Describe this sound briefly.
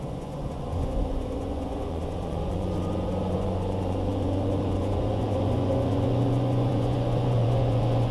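Car engine pulling under steady rumble from the road.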